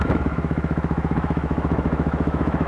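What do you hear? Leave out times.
Motorcycle engine running under way, its pitch rising and falling as the throttle opens and closes.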